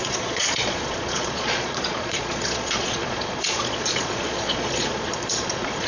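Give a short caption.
Close-up eating sounds of people eating sauced chicken wings: wet chewing, lip smacks and small clicks scattered throughout.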